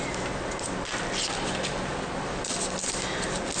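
Soft rustling of a wrapped soap bar's paper and plastic wrapping being handled, with scattered small clicks, a cluster about a second in and more near the end.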